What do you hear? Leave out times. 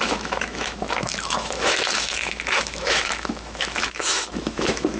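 Close-miked eating of strawberry crepes filled with whipped cream: soft bites through the crepe and wet chewing of fresh strawberries and cream, a dense run of small clicks throughout.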